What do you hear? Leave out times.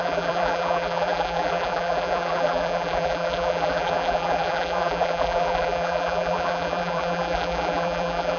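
REGENI BK200S hot-air rework station blowing hot air steadily through its nozzle onto a chip on an iPhone 6 logic board during its heating cycle: an even, unbroken whir with a faint steady hum.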